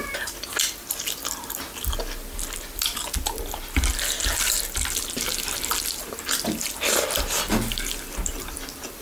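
Close-up wet chewing and lip smacking of rice and chicken curry, with many sharp mouth clicks, and the squelch of fingers mixing rice into curry gravy on the plate.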